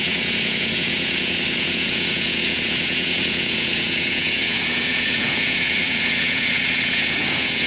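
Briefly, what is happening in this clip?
2004 Yamaha YZF-R6's inline-four engine idling steadily.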